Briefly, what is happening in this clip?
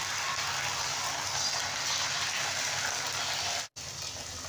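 Beaten egg sizzling as it is spread across a hot flat griddle pan with a metal ladle, beside frying shawarma chicken and vegetables.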